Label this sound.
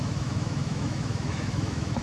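vehicle engine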